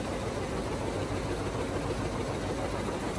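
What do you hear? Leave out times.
Vamatex P1001 rapier loom with dobby shedding running, a steady, loud, fast mechanical clatter of the weaving cycle.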